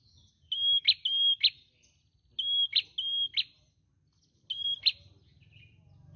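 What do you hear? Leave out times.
Caged tailorbird (prenjak) calling with short, sharp, high chirps.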